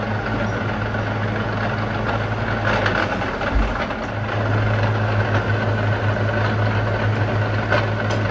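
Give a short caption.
Metal lathe switched on and running steadily, spinning a car crankshaft pulley in its three-jaw chuck, with a steady motor hum.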